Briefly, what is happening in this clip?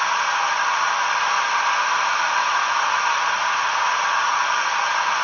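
Air compressor sound sample of an SBB Re 460 electric locomotive, played by the model's Zimo sound decoder through its small loudspeaker.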